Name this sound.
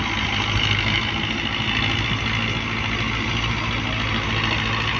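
tractor engine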